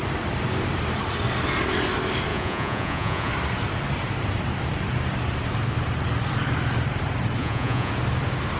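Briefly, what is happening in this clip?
KRL Commuter Line JR205 (ex-JR 205 series) electric multiple unit pulling away and rolling past: a low motor hum that climbs in pitch as the train gathers speed, over steady wheel and rail noise.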